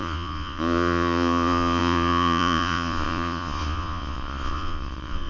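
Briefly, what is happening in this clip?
2020 Husqvarna 350 FC four-stroke single-cylinder dirt bike engine being ridden hard on a trail, its pitch rising and falling again and again as the throttle is worked.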